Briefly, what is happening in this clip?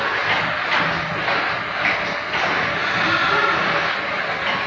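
Electric drive of a Caterwil GTS3 tracked stair-climbing wheelchair whining as it moves down the stairs, with scattered knocks and clicks.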